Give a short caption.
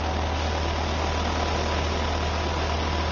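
Diamond HK36 Super Dimona motor glider's piston engine and propeller running at a steady speed.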